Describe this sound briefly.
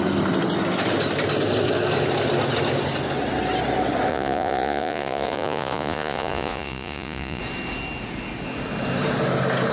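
Bangladesh Railway diesel locomotives and coaches passing: steady engine rumble and wheels clattering over the rails.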